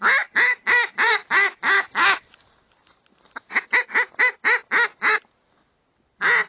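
Loud duck quacking in evenly spaced series: seven quacks in a row, a short pause, eight quicker quacks, then a single quack near the end.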